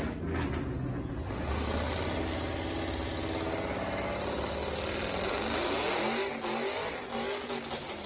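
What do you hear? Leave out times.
Car engine revving hard during a burnout, the pitch rising and falling over and over as the driver works the throttle.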